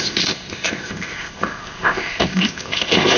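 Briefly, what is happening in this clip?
Metal lid being screwed onto a glass mason jar.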